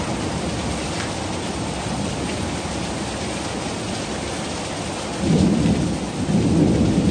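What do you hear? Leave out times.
Heavy rain pouring onto a paved driveway and tiled porch, a steady hiss.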